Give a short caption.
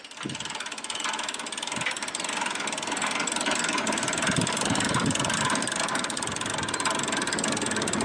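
Small motorized rail dresine making a steady mechanical rattle and whir.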